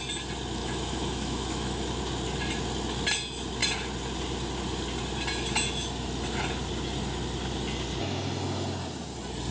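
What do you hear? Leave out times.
Truck-mounted borewell drilling rig with an ELGi air compressor running at work: a steady heavy drone from its engine and compressor, with irregular metallic clinks and knocks from the drill rods and rig.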